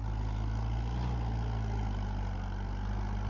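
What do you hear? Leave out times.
Mahindra 575 DI tractor's four-cylinder diesel engine labouring under load as it tries to drag an overloaded trolley through sand, with wheel lift at the front.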